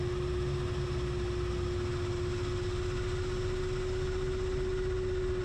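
Attack helicopter in flight, heard from inside the cockpit: steady engine and rotor noise with a constant humming tone.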